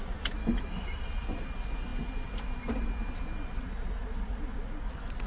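Car cabin noise: the steady low rumble of engine and road from inside a car moving slowly in traffic, with a few short clicks and knocks scattered through it.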